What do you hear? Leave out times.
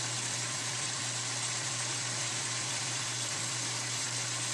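South Bend 9A metal lathe running steadily under power while turning a metal shaft, chips coming off the tool. It makes a strong low hum with an even whir over it.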